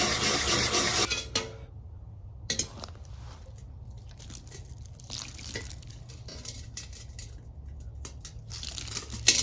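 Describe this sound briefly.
A steel plane iron scrubbed back and forth on a flat abrasive sharpening surface.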